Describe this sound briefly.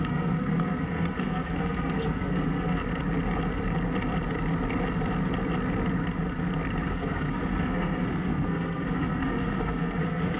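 Steady wind and road noise rushing over an action camera's microphone while cycling into a head wind.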